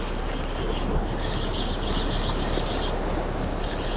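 Wind buffeting the microphone over waves washing against the rocks, with a spinning reel whirring as line is wound in, in two stretches with a short pause between them.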